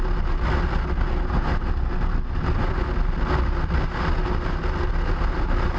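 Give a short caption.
Steady noise of a vehicle on the move: a low rumble with an even hiss over it and a steady hum.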